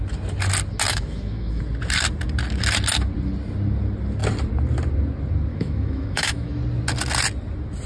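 Loose metal coins clinking against each other in a metal tin as a hand sifts and drops them. The short clinks come in small clusters with a pause in the middle, over a low steady rumble.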